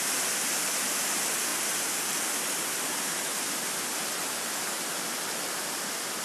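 Steady rush of water from a small waterfall and rocky stream cascading over boulders.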